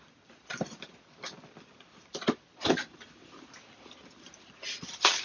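Cardboard product box being opened by hand: its flaps scraping and the card crackling in a few short bursts, then a longer, louder rustle near the end.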